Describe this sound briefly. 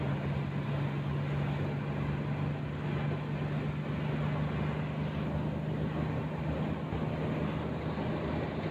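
A vehicle driving at a steady speed: a constant low engine hum under even road and wind noise.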